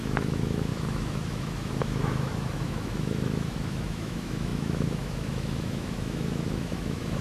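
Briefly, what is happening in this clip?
Munchkin cat purring steadily, close to the microphone.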